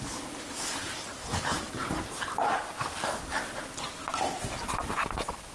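Labrador puppy and adult Labrador play-fighting: soft scuffling and knocks, with a brief dog whine about two and a half seconds in. Near the end come several sharp clicks as the puppy's claws skitter on the tiled floor.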